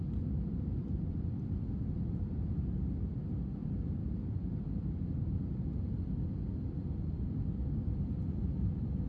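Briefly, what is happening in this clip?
Cabin sound of an Airbus A320-family airliner on final approach: a steady, loud low rumble of engines and airflow.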